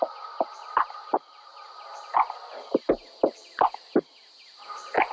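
About a dozen sharp knocks and clicks at irregular spacing, with short pauses between groups, over a faint steady high hiss.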